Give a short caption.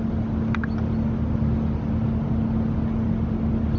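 A large engine running steadily: a constant low drone with a strong, unchanging hum, starting abruptly, with a few faint ticks now and then.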